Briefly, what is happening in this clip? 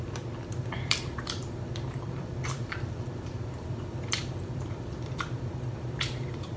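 A person biting into and chewing a soft burger up close: scattered short wet mouth clicks and smacks.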